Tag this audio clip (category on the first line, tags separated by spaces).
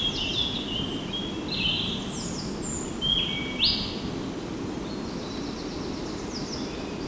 Soundscapes > Nature
natural-soundscape phenological-recording data-to-sound raspberry-pi artistic-intervention field-recording sound-installation alice-holt-forest soundscape nature Dendrophone weather-data modified-soundscape